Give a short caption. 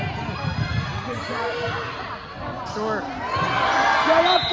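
Basketball dribbling on a hardwood gym court under the steady talk of spectators in the stands.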